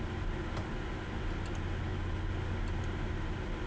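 Room tone with a steady low hum and a few faint, scattered computer mouse clicks.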